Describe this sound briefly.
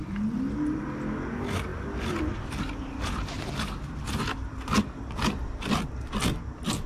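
Cutters snipping through an alligator gar's armored scale skin.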